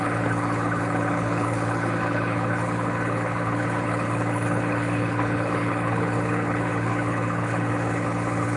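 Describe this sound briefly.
John Deere 1025R compact tractor's three-cylinder diesel engine running steadily, driving a loader-mounted hydraulic post-hole auger as it bores into the soil.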